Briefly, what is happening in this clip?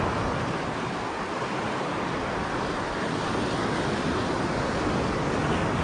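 Sea surf breaking and washing over shoreline rocks, a steady rush that swells a little now and then.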